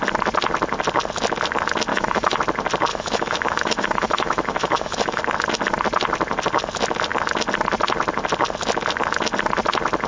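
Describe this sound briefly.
Water boiling in a pot: steady, dense bubbling and popping.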